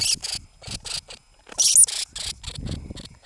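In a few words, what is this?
lemming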